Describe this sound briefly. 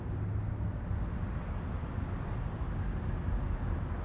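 Outdoor ambience: a steady high-pitched insect drone over a low steady rumble.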